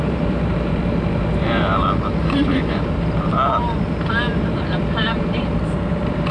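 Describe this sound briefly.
Engine and road noise inside a moving car, a steady hum.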